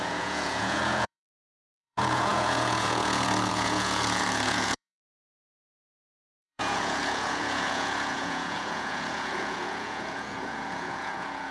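Wheelstanding drag-racing school bus making its run at full power: a loud, steady roar that eases off slightly toward the end as the bus moves away down the track. The sound cuts out to dead silence twice in the first half.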